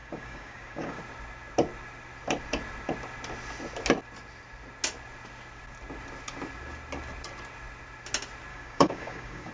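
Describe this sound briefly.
Screwdriver backing out the screws of a metal wall-switch cover plate and the plate being worked off an old double toggle switch: scattered small clicks, scrapes and knocks.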